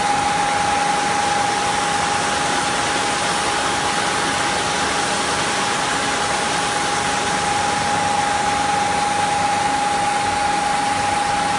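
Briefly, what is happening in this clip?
A 3 HP (2.2 kW) induction motor and Nissei ratio-15 gear reducer driving a shrimp-pond paddlewheel aerator, running steadily.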